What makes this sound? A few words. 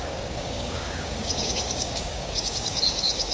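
outdoor ambience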